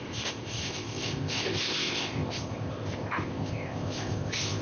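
Indoor eatery ambience: a steady low hum with scattered sharp clicks and clatter, the loudest about four and a half seconds in.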